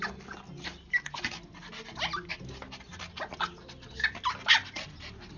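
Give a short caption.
Small long-haired dog whining in a rapid string of short, high cries as it strains toward a chick held just out of reach.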